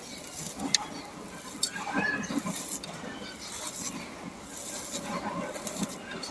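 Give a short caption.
Hands scooping and crumbling dry sand-cement mixed with small gravel.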